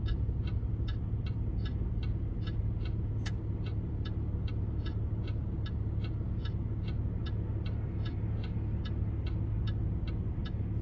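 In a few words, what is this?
turn signal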